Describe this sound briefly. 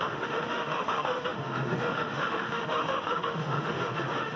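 Harbor Freight electric cement mixer, converted to a carrot washer, running steadily: a constant motor-and-gear hum under a dense clatter of water and carrots tumbling against the rubber plucker fingers in the turning drum.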